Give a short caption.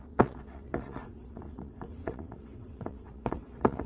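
A spoon knocking and scraping against a glass mixing bowl while stirring biscuit-mix dough for dumplings.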